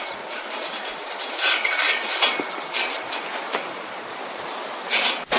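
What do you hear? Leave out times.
Stiff polyester farm wire being twisted and knotted by hand around a metal pole: irregular light clicks and clinks over a steady hiss.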